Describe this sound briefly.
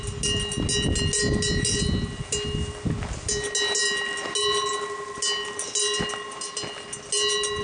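Cowbell on a grazing cow clanking over and over, a ringing metallic tone struck many times in quick irregular succession.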